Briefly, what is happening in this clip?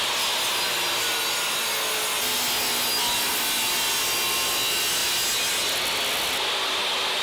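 SawStop jobsite table saw running and ripping strips off a wooden board.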